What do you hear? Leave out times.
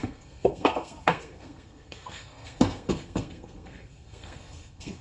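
Metal clanks and knocks from a steel snowmobile lift stand being set in place under the sled.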